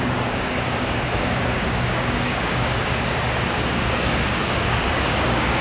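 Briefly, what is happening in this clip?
Steady rushing of the 9/11 Memorial reflecting pool's waterfall, water pouring down the pool's walls into its central void.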